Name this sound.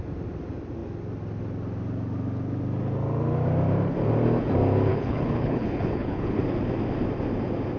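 motorcycle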